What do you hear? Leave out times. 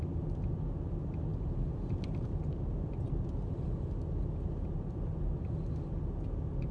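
Steady low road and engine rumble of a car, heard from inside the moving cabin, with a few faint ticks now and then.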